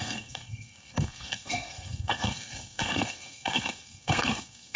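Digging into stony ground with a hand digging tool, as a metal detectorist digs out a signal: two sharp strikes, the louder about a second in, then a run of scraping scoops about every half second to a second.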